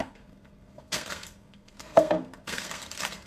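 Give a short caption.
Baking paper rustling and crinkling as it is handled and the soft polystyrene paste is pressed into the paper-lined form.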